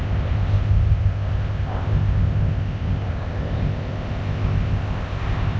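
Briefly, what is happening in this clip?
Road traffic passing on a multi-lane road.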